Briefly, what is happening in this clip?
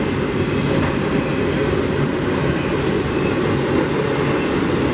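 Double-stack intermodal container cars of a freight train rolling past: loud, steady noise of steel wheels on rail, with light clicking and clatter from the wheels and cars.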